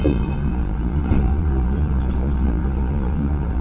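Stopped Tama Toshi Monorail train's onboard equipment humming steadily, heard from the driver's cab, with a light click a little over a second in.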